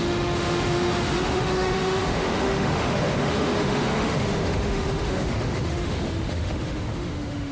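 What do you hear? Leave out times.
BMW S1000RR inline-four engine heard onboard at speed with wind rush.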